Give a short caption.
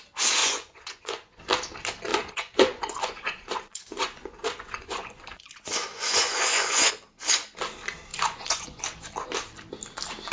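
Close-miked eating of Chapagetti black bean noodles and green onion kimchi: steady wet chewing and biting clicks.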